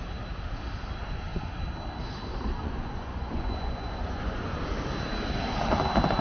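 Street traffic: a steady low rumble, with an SUV driving past close by near the end, the loudest moment.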